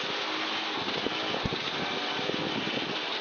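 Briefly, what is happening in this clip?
Onboard sound of a 1983 Audi Quattro Group B rally car at speed on gravel: the turbocharged five-cylinder engine's note rises and falls through the gears over a constant rush of gravel and stones hitting the underside.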